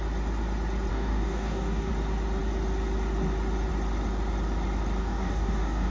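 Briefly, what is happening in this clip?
Diesel engine of a 2016 Western Star 4900SF dump truck idling steadily, with a steady hum over it, while the dump body is lowered.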